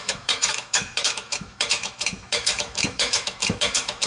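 Rapid, sharp clicking of a ratchet, several clicks a second, as a new seal is worked down over the water pump shaft. The seal is still being pressed in and has not yet bottomed out.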